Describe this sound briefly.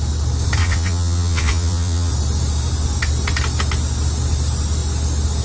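Sharp metallic clicks of a hex key working the two-way service valve on a Pioneer mini split outdoor unit, opening it to let refrigerant into the line set.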